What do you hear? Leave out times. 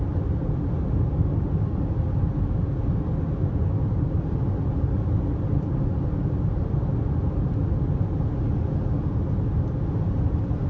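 Steady low road rumble of a car cruising at freeway speed, heard from inside the cabin: tyre and engine noise.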